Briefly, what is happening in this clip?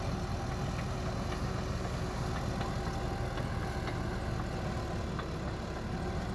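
Heavy diesel engines of a Caterpillar bulldozer and excavator running under load as they push a broken-down bulldozer.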